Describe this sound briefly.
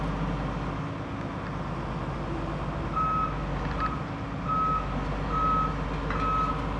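Volvo EC210BLC crawler excavator's diesel engine running steadily under hydraulic work.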